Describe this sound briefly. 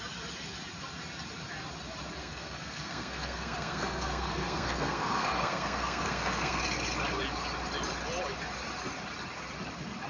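Class 42 Warship twin-engined diesel-hydraulic locomotive approaching on a freight train.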